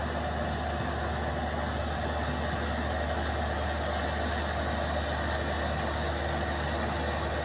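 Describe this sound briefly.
Crown MCH 2000 combine harvester's engine running steadily at an even pitch and level.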